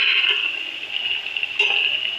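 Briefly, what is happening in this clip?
Kachoris deep-frying in hot peanut oil in a steel kadai: a steady sizzle, with four short knocks of a slotted steel spoon against the pan as they are turned.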